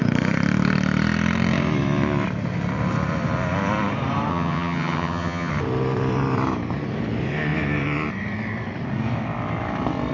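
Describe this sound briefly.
Classic motocross motorcycles racing, their engines revving up and down as riders pass, with more than one bike heard at once at times.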